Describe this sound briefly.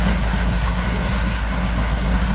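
Small crawler bulldozer's diesel engine running steadily with a low hum as it works the blade through dirt and rock.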